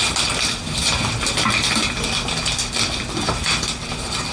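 Light, irregular ticks and rustling of a short length of hookup wire being handled and prepared, with one sharper click a little before the end.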